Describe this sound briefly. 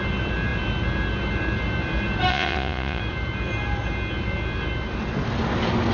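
Railway level crossing warning bells ringing steadily over street traffic.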